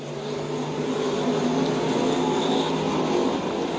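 A field of dirt-track stock cars racing past under power, their V8 engines running hard together. The engine sound grows louder over the first second or so, then holds steady.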